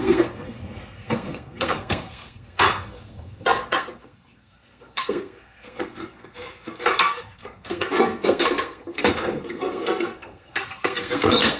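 Irregular knocks and clatters of hard objects being handled and set down, like dishes or containers. The sound cuts out entirely for about a second partway through.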